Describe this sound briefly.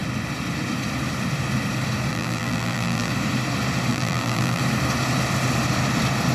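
Combine harvester running while cutting wheat: a steady engine drone with a low hum, growing louder as the machine draws near.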